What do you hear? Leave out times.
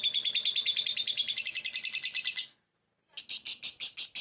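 Fischer's lovebird giving ngekek, its long rapid chattering trill of evenly spaced high notes run together without pause.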